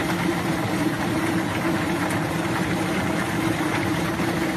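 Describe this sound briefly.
Small chicken feet peeling machine running, churning a load of chicken feet in its stainless steel drum: a steady motor hum under a dense, continuous clatter.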